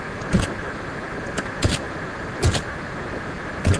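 Computer keyboard keystrokes: a handful of short, sharp clicks at irregular intervals, with two close together near the end, over a steady background hiss.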